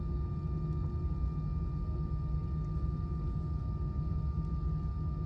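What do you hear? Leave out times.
Steady cabin noise inside an Airbus A320 on the ground after landing: a loud, even low rumble with a constant high whine and a few fainter steady tones over it.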